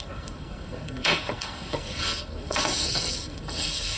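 Pen on a paper statement form, with a sharp tap about a second in, then a sheet of paper sliding and rustling across a table in a small room.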